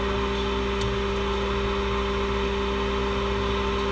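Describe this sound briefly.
A steady drone of ground equipment runs throughout.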